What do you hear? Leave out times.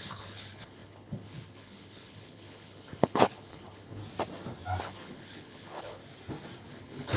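Cloth wiping and rubbing against the inside of a kitchen wall cabinet.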